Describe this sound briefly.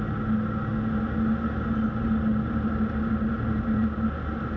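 Cessna 182's single piston engine and propeller running steadily, heard inside the cockpit, on approach to land: a strong constant low hum with a fainter high whine above it and an even rumble beneath.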